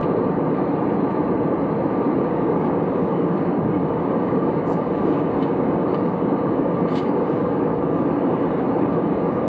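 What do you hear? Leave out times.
Steady cabin noise of an Airbus A320neo in flight: the even rush of engines and airflow heard inside the cabin, with a faint steady hum and no change in level.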